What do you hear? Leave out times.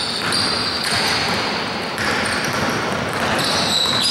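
Basketball game sounds in an echoing sports hall: the ball bouncing on the court, sneakers squeaking and voices calling out.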